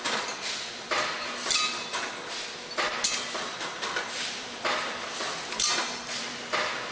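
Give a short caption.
Golpack AL 20 bucket-elevator feeder and VF 160 packing machine running: dense, irregular clicking and clattering of moving metal and plastic parts, with a low hum that comes and goes.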